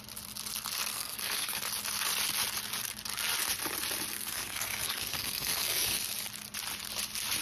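Clear cellophane wrapping around a strip of sealed plastic packets of diamond painting drills crinkling in irregular bursts as hands turn it over and pick at the wrap. The bursts are loudest a little after the middle.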